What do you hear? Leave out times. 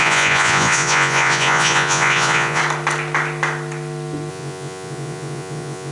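Audience applauding.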